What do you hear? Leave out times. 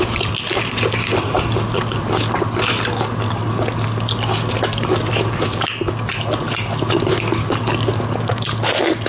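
Close-miked crackling and crunching of raw, soy-marinated shrimp shells being pulled apart and peeled by plastic-gloved hands, mixed with chewing, in irregular bursts.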